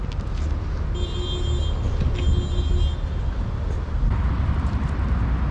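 Steady low outdoor rumble, with two steady high tones of about a second each near the middle. From about two-thirds of the way through, water poured from a plastic water bottle splashes onto dry ground, adding a hiss.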